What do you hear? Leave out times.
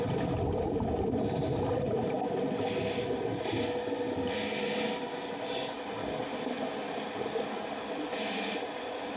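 Underwater sound of a small ROV's electric thrusters running: a steady motor whine over a churning water hiss, with a few surges of low rumbling as the thrusters push harder.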